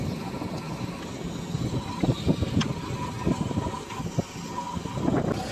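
Diesel engines of a JCB 3DX backhoe loader and a Massey Ferguson 241 DI tractor running steadily, with scattered short knocks and clatter.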